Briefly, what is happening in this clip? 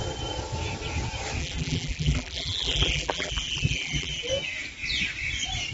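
Outdoor ambience.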